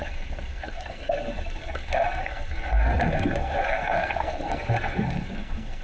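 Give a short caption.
Muffled underwater water sound.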